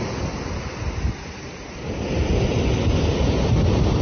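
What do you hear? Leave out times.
Sea surf washing onto a pebble beach, with wind buffeting the microphone.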